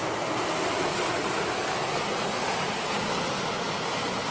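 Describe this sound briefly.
White water pouring over a weir: a steady, loud rushing roar.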